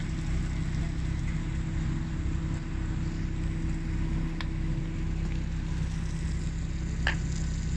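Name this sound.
machinery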